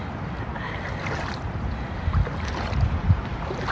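Wading through shallow flood water in wellington boots, the water sloshing and splashing around the boots.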